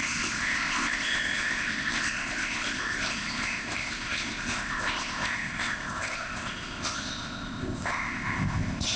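Audience applauding steadily, with a sharp knock near the end.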